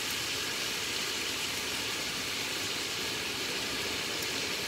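Steady sizzling hiss of pork mince, onion and seafood meatballs frying in a pan.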